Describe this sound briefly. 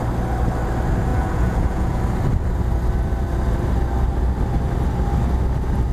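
BMW R1250 GS Adventure's boxer twin holding a steady highway cruise at about 65 mph, its drone mixed with heavy wind rumble. The sound stays even throughout, with no change in revs.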